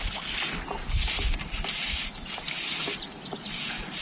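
Small bird calling repeatedly with short, high, falling chirps, a few a second, over a faint hiss, with a few soft knocks.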